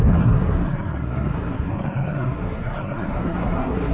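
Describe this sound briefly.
Motorbike traffic heard while riding along: a steady mix of engine noise and rushing air.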